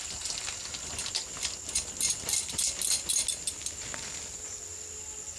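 Split milk poured into a steel mesh strainer: whey splashing and pattering into a steel bowl with light taps on the metal. It dies down about three and a half seconds in as the chhana is left to drain.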